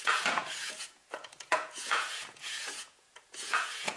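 Wooden can crusher's plunger block worked up and down by hand in its wooden guide channel: wood sliding and rubbing on wood, with several sharp wooden knocks at uneven intervals as it meets the ends of its travel. It is a test of the freshly assembled slide, which runs freely.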